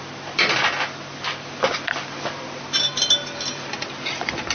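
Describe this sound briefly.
Handling noise: rustling with a few sharp clinks and knocks.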